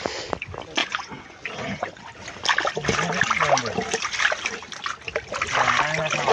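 Shallow muddy water splashing and sloshing as a steel bowl is dipped and swept through it, with many irregular small splashes.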